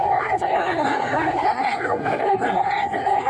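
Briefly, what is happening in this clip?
Speech only: women talking, more than one voice.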